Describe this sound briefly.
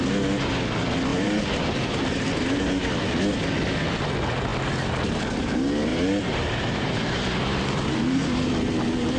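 Husqvarna enduro motorcycle engine under hard riding, its pitch climbing and dropping again and again as the throttle is opened and closed.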